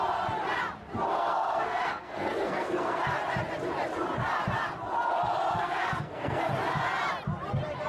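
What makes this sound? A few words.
crowd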